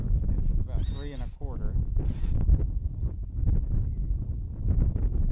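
Wind buffeting the microphone in a steady low rumble, with two short, high, wavering cries, the first about a second in and the second, higher and briefer, about two seconds in.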